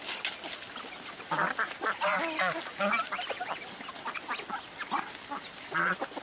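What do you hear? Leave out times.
A flock of domestic ducks quacking in short bursts.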